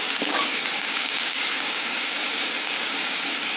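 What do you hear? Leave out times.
Chopped onion, about half fried, sizzling steadily in hot oil in a hammered metal kadhai, while a steel ladle stirs it with several scrapes against the pan.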